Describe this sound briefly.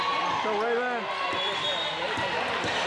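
Gymnasium sounds of a volleyball match: many voices of players and spectators chattering and calling out, sneakers squeaking on the court, and the thuds of a volleyball being hit and bounced.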